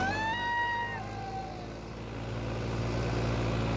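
Sonalika MM-35 tractor's diesel engine running steadily under load as it pulls a disc harrow through ploughed soil. In the first two seconds a high-pitched call rises and is held over the engine, then trails off.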